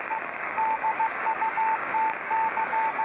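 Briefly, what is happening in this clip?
Morse code (CW) from the VO-52 amateur radio satellite's Dutch transponder downlink, heard through a Yaesu FT-817 receiver. It is a steady-pitched beeping tone keyed in dots and dashes over a constant bed of receiver hiss.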